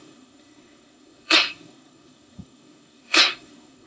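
Two sharp clacks about two seconds apart, with a softer thump between them, from handling at a domestic sewing machine as a small paper-pieced patch is set under the needle.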